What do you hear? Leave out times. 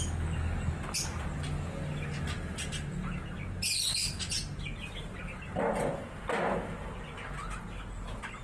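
African lovebirds chirping and squawking, with short sharp calls scattered throughout.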